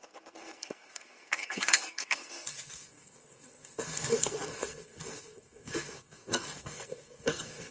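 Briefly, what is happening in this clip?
A ladle stirring and scraping in a large aluminium pot of sautéing rice and spices.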